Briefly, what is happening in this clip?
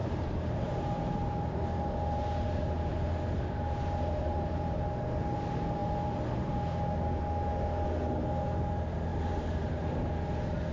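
Speedboat engine running steadily at speed, a constant low drone with a higher whine, over the rush and splash of water churned up beside the hull.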